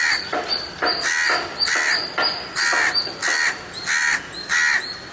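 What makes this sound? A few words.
bird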